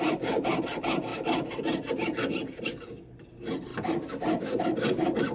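Jeweler's saw cutting sheet metal by hand, a rasping back-and-forth stroke repeated about five times a second, with a brief pause about halfway through before the strokes resume.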